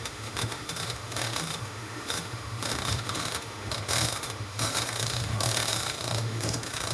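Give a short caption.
Bosch electric hand mixer running, its beaters churning thick choux pastry dough in a stainless steel pot with a steady motor hum and a scraping rasp.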